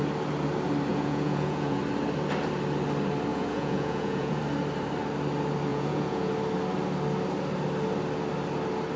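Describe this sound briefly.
Hitachi mini excavator's diesel engine running steadily under working load as the boom and bucket dig soil.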